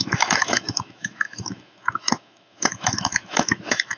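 Typing on a computer keyboard: quick runs of keystroke clicks, with a short lull about halfway through before another burst.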